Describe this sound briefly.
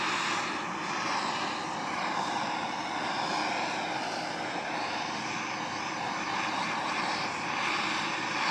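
Handheld gas torch burning with a steady, continuous rushing hiss as its flame is swept over pine boards to scorch the grain.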